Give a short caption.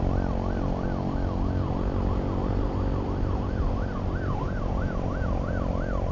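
Emergency siren yelping in a fast, even warble, over steady engine and road noise from riding in traffic.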